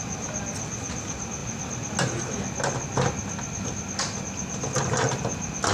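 Scattered clinks and knocks of utensils against bowls and the metal fittings of a bakso soup cart, about six in all, the loudest near the end. Under them a cricket chirps in a steady, rapid pulse.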